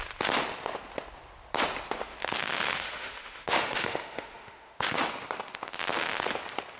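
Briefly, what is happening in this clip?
Consumer firework battery, a Sky Paint "Butterfly" cake, firing shot after shot.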